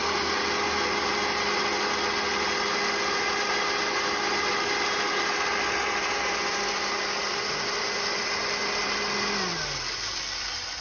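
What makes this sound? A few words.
grain mill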